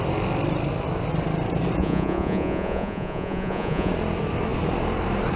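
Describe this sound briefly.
125cc pitbike engines running at a steady drone as the bikes are ridden around the track.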